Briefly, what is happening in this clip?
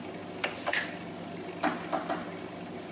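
Electric pet water fountain running: a steady low pump hum under about a dozen scattered, sharp water drips and plinks.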